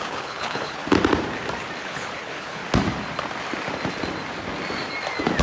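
Fireworks going off all around: a constant crackling of firecrackers, with three louder bangs about a second in, near the middle, and near the end.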